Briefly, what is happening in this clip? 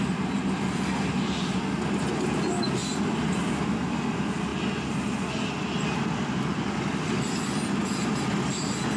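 Hyundai 210 Smart tracked excavator's diesel engine running steadily close by, a constant low drone that holds level throughout.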